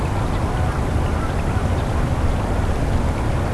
Soundscapes > Nature
morning geese - black river - 01.18.26
Canada geese fly overhead near the black river in the morning. Littlerock, Washington Recorded with Zoom H6 XY mic